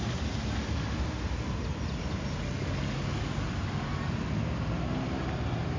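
Road traffic: a line of cars driving past, a steady mix of engine hum and tyre noise on the road.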